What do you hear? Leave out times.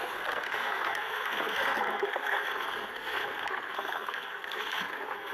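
Surf and white water rushing and splashing around a sit-on-top fishing kayak as it is paddled out through breaking waves.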